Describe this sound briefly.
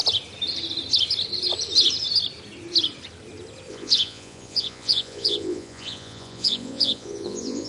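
House sparrow chirping.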